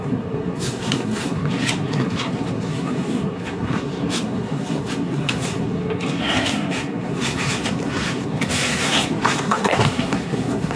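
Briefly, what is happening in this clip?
Paper and cardboard rustling with faint taps as hands handle and smooth them on a cutting mat, over a steady low hum.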